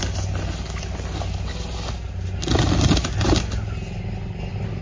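Footsteps rustling and crunching through dry fallen leaves and brush, with a short louder spell of crackling about two and a half seconds in, over a faint steady low hum.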